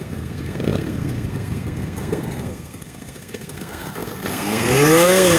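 Trials motorcycle engine running at low revs, then revved hard once near the end, the pitch climbing and falling back within about a second.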